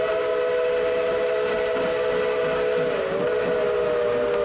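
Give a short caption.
Narrow-gauge Baldwin steam train passing, its wheels clattering over the rail joints.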